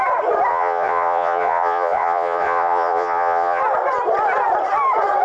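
A pack of bear hounds baying without a break, many voices overlapping: the treed bay of dogs holding a black bear up a tree.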